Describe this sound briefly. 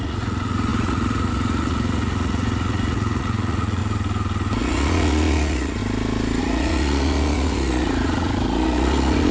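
Kawasaki KLX230R dirt bike's air-cooled single-cylinder four-stroke engine being ridden hard up a dirt hill.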